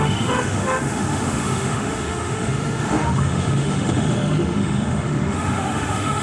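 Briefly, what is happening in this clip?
Car horns honking in city traffic over a steady road noise.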